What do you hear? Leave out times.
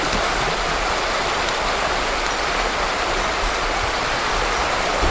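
Steady, even rush of a flowing stream.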